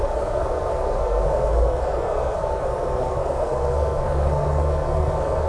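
Steady static hiss with a constant high tone running through it, plus an uneven low rumble, as heard over the audio channel of an analog 1.3 GHz FPV video link.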